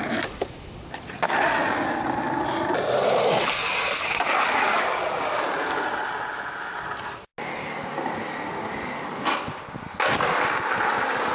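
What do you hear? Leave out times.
Skateboard wheels rolling over asphalt and concrete, broken by the sharp clack of boards popping and landing. The rolling noise changes abruptly several times.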